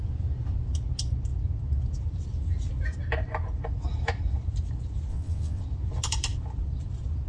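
Socket ratchet clicking in short runs and light metal tool taps, with a few short squeaks about three seconds in, over a steady low outdoor rumble.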